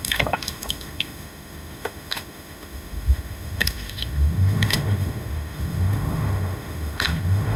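A knife cutting and splitting ripe plums by hand: wet squishing with a series of sharp clicks, the loudest near the end.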